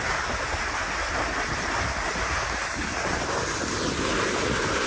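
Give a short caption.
Wind rushing over the microphone while skiing, with skis sliding on groomed snow, a steady rushing hiss.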